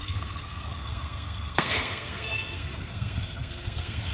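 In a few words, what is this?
tractor engine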